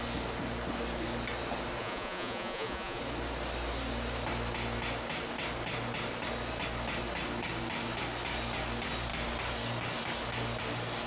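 Rapid, even hammer blows on metal, about four a second, beginning about four and a half seconds in and stopping shortly before the end. A steady machinery hum runs underneath.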